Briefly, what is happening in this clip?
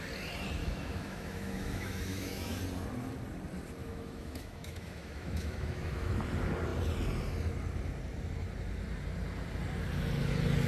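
Road traffic.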